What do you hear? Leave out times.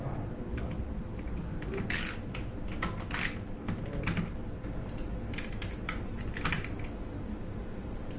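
Computer keyboard keystrokes in irregular clicks, some louder than others, over a steady background hum.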